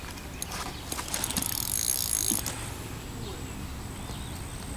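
Fishing reel's drag ticking as a hooked fish pulls line, with a short dense run of rapid clicks a little over a second in.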